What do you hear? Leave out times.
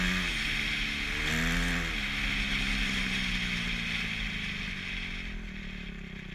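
Dirt bike engine revving up and down repeatedly over rough ground with wind rushing over the microphone.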